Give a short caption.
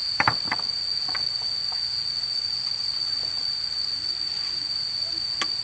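A steady high-pitched insect drone runs throughout, with clusters of quick sharp taps several times, a few to each cluster, from a steel masonry trowel knocking and scraping on stones and cement mortar, plus a few duller knocks.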